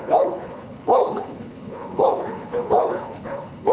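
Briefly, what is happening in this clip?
Dogs barking in a shelter kennel: a long series of loud barks, several in quick runs, with short gaps between.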